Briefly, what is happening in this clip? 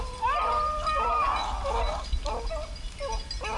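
A pack of beagles baying faintly while running a rabbit: a string of short chop barks broken by longer, drawn-out bawls that bend in pitch.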